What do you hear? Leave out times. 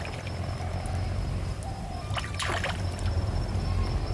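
Soft sloshing and splashing of pond water where people are wading and fishing.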